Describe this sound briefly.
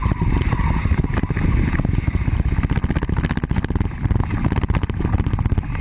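Off-road vehicle driving fast over a rough dirt track, a dense rough rumble of running gear and ground noise.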